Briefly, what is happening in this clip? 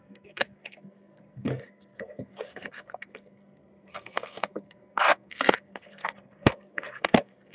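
Packaging of a box of hockey trading cards being ripped open and handled.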